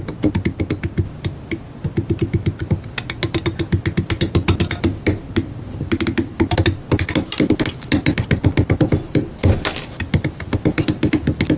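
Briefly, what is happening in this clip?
Rapid plastic clicking and clattering as model-kit parts are handled and clipped off their plastic sprues with side cutters, with a few louder snaps.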